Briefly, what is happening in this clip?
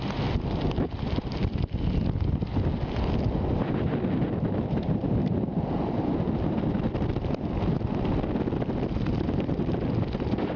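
Wind rushing over a helmet camera's microphone during parachute canopy flight: a loud, steady, low rumbling rush of air.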